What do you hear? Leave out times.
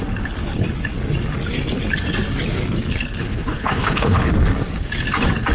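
Mountain bike riding fast down a dirt trail, heard from a bike-mounted action camera: tyres rolling over dirt and leaves with a steady rumble, and irregular knocks and rattles from the bike over bumps.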